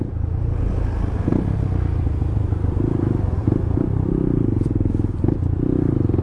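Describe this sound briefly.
Honda Grom's small single-cylinder engine running under way.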